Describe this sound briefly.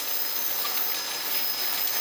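Vial washing and drying oven running: a steady hiss with a thin high whine over it.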